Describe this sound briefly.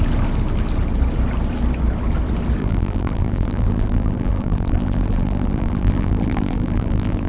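Harbour tugboat's diesel engines running steadily: a deep low rumble with a steady hum above it.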